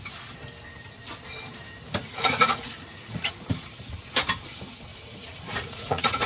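Food cooking on the stove: a cast iron skillet of bitter gourd and fish sizzling softly beside a covered pot of rice at the boil. Three clusters of sharp crackles and clicks stand out, the last and loudest near the end.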